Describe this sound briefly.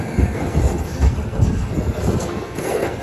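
Covered hopper cars of a BNSF grain train rolling past close by: a steady heavy rumble with repeated clicks and knocks as the wheels pass over rail joints.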